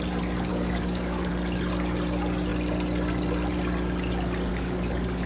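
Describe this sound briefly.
Aquarium filter water trickling and splashing steadily, over a steady low hum.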